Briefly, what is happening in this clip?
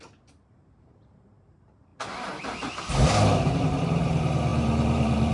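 C5 Corvette V8 with long-tube headers and stock mufflers, started up: a few faint clicks.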